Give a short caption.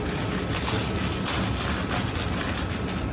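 Plastic courier mailer bag crinkling and rustling as it is handled and opened, in irregular crackles.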